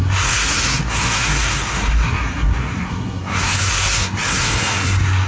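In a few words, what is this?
glider disc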